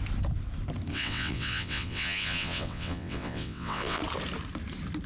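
Baitcasting reel being cranked to retrieve a lure, a rapid mechanical whirring and clicking. Water and boat noise sit underneath, with a sharper splash-like burst about four seconds in.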